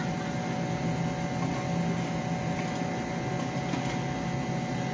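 Steady hum inside a parked car, its engine idling and ventilation fan running, with a couple of thin steady tones over the low drone.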